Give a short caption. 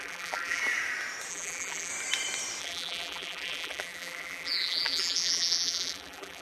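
Highland rainforest morning bird chorus with calls from spotted catbirds and Lewin's honeyeaters: overlapping high calls and whistles.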